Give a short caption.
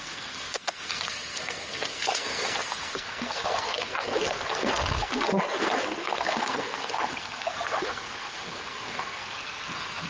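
Water splashing and sloshing as a dog swims through a shallow creek.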